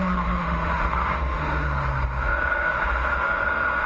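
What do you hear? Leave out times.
Racing kart's two-stroke engine, heard from onboard, revving up and down through corners.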